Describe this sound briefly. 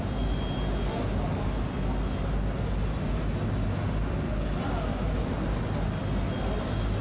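Steady loud mechanical roar with a low hum underneath.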